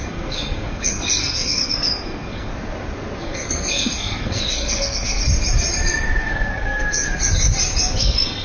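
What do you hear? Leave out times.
Cats play-fighting: intermittent scuffling and rustling.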